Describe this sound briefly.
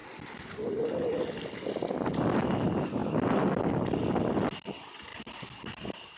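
Wind buffeting the microphone of a fast-moving skater, over the steady rolling rumble of 110 mm MPC inline speed-skate wheels on asphalt.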